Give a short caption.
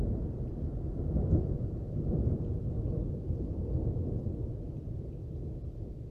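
Rolling thunder from a lightning strike about 1.3 km away.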